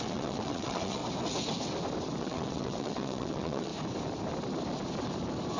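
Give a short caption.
Loud steady running noise of an express passenger train moving at speed, wheels on rails and rushing air heard from a coach window, with wind buffeting the microphone.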